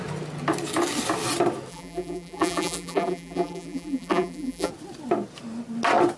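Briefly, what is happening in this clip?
Small cut wooden pieces clicking and tapping as they are handled and pressed onto a board.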